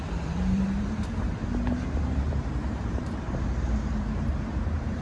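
Low, steady rumble of road traffic, with one vehicle's engine rising in pitch over the first couple of seconds as it speeds up.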